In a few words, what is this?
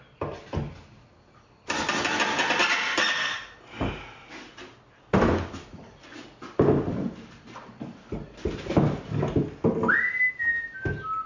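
cordless drill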